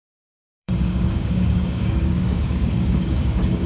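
Silence, then about a second in a diesel engine of heavy construction machinery starts being heard, running steadily with a low, even rumble and a steady hum.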